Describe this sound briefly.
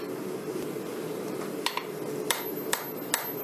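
Hand hammer forging a red-hot San Mai Damascus bowie blank on a steel anvil.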